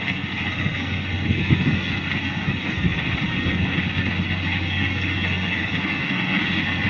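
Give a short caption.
Rice combine harvester's diesel engine running steadily under load as it harvests, growing slowly louder as it approaches.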